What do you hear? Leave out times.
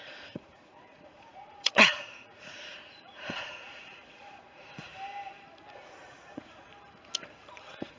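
Footsteps on a dry, leaf-strewn woodland path, with a few sharp clicks and knocks scattered through.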